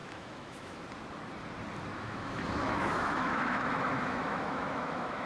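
A car passing close by on an asphalt road. Its tyre and engine noise swells to a peak about three seconds in, then fades as it drives away.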